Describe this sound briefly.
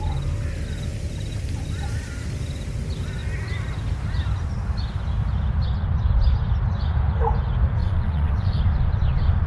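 Outdoor ambience over a steady low rumble.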